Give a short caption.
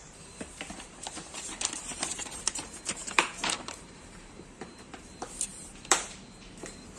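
Hard plastic clicks and knocks as the plastic side panel of an Olymplast ODC 03 M drawer cabinet is pushed into the holes of its wood-grain top board, over a steady low background hum.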